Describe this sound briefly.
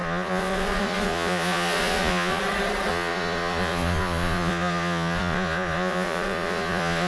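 Onboard sound of a Honda CR125 two-stroke stock moto kart engine running at race pace, its buzzing note rising and falling through the corners.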